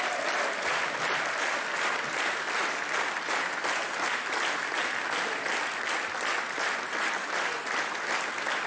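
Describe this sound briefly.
Crowd applauding and cheering.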